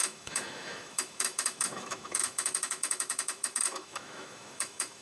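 Copal 707 flip-clock clockwork ratcheting as its alarm-setting knob is turned by hand: irregular runs of sharp clicks, with rapid bursts of clicking about two and a half and three and a half seconds in.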